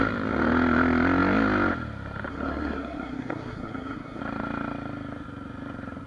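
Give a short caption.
Honda XR250 Tornado trail bike's single-cylinder four-stroke engine, bored out with a 280 cc kit and fitted with an aftermarket ProTork Powercore exhaust, revving up and down under load.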